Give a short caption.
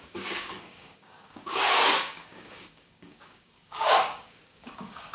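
Steel plastering trowel scraping across wet plaster on a wall in repeated strokes, with several short, louder sweeps.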